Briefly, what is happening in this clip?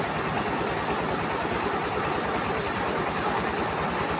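Mobile rice mill running: its engine drives the husker and polisher by belt, a loud, steady mechanical din with a rattle as grain is fed through.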